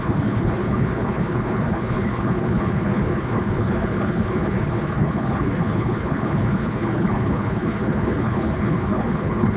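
Rebuilt Redsail CO2 laser cutter running while it cuts wood: a steady hum and whir from its exhaust blower, air-assist compressor, water pump and chiller, holding level with no change.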